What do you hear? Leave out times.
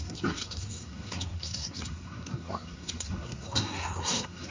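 Close-miked hand-eating: fingers squish and mix soft rice and vegetables on a steel plate with small clicks and scrapes.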